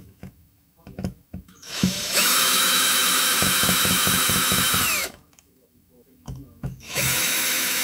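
Power drill backing out the screws of a TV speaker mount: two runs of about three seconds each, the motor whine dropping in pitch as it spins down at the end of each. Light clicks and knocks of handling come before and between the runs.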